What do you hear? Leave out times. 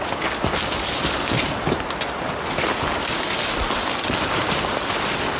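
A hiker's footsteps on a dirt trail through dense overgrown brush, with a steady rustle of leaves and ferns brushing past him and irregular soft clicks and taps.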